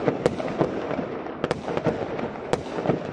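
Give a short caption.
Many fireworks going off at once: aerial shells bursting in a dense, unbroken string of bangs and crackles.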